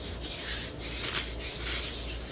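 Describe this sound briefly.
A hand rubbing ghee over a sheet of rolled cashew (kaju katli) dough on parchment paper.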